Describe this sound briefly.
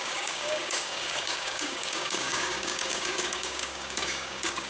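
Two Beyblade Burst spinning tops clashing in a clear plastic stadium: a run of sharp, irregular clicks as they strike each other and the stadium wall.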